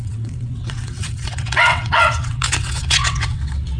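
A dog barking twice in quick succession, about two seconds in.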